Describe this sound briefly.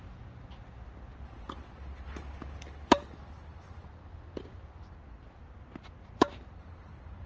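Tennis balls struck by racket strings during singles play: sharp pops at irregular intervals.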